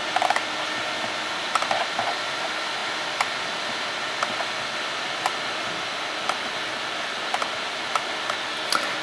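Steady hiss of room noise with faint light clicks about once a second.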